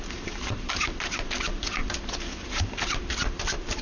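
Tarot deck being shuffled by hand: faint, quick, irregular card flicks and riffles.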